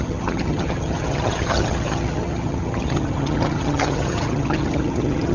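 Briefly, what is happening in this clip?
Steady rush of fast water in the tailwater below a hydroelectric dam, with a low steady hum under it and scattered light clicks as a baitcasting reel is cranked.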